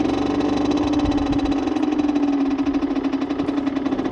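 50cc moped engine running at a steady, fairly low speed, its pitch sagging slightly about halfway through, as a beginner eases the clutch out with a little throttle.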